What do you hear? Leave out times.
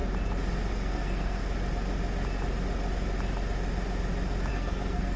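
Skoda Fabia 1.4 PD TDI three-cylinder diesel idling steadily at about 900 rpm, still warming up, with coolant at about 53 °C. Faint short beeps come now and then.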